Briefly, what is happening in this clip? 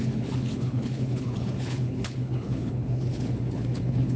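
Shopping cart rolling along a supermarket aisle: a steady low rumble from the wheels, with light clicks and rattles from the cart's frame.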